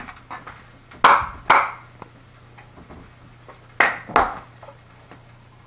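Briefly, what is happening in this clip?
A can of bacon SPAM being opened and the meat worked out of it: scattered small metallic clicks and scraping.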